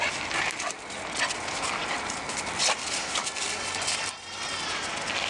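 Two pit bulls, a mother and a pup, play-wrestling on bare dirt: paws scuffling and scraping, with many short scratchy noises and some dog play sounds.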